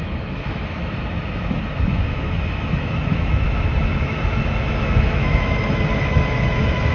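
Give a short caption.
Two coupled Class 331 electric multiple units arriving at a station platform, their low rumble growing steadily louder as they approach.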